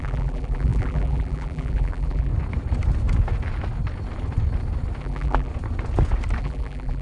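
Wind buffeting the microphone and tyre rumble from a mountain bike rolling fast down a dirt singletrack, with a couple of sharp clicks about five and a half seconds in.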